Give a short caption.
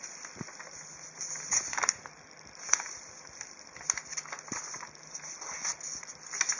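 Paper rustling and crinkling as a folded gliding chart is opened out, its panels flipped and folded back by hand.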